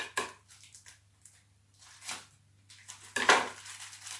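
A few short rustles and crinkles of a plastic-wrapped pack of ladyfinger biscuits being handled as the biscuits are pulled out, the loudest a little after three seconds in.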